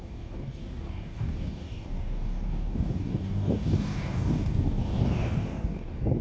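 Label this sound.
vehicle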